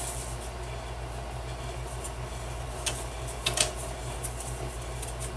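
A few light clicks and taps of small glued wood pieces being handled and pressed together on a scroll saw's table, over a steady low hum.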